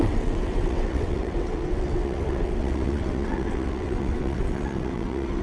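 New York City subway train running, heard from inside the car: a steady low rumble with a steady hum over it.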